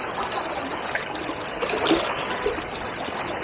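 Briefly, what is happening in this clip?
A small river running, a steady trickle of water with scattered small splashes and plinks.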